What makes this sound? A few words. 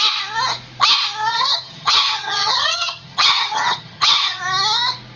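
dog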